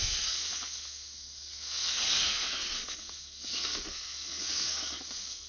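A snake hissing: long, breathy hisses that swell and fade about four times.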